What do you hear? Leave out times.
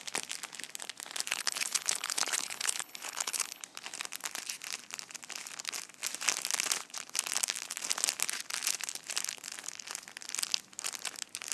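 Plastic packaging crinkled and scrunched by hand.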